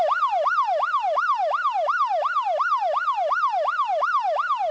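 Police car siren in fast yelp mode: a wail that jumps up and sweeps down in pitch, repeating about three times a second.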